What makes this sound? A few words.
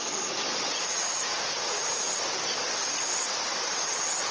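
insect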